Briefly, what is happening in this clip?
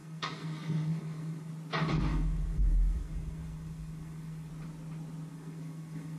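Kitchen clatter: a series of knocks and thumps of cookware and the oven door being shut.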